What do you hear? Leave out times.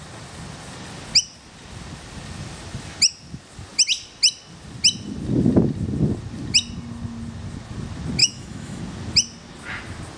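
Fledgling noisy miner calling to its parents.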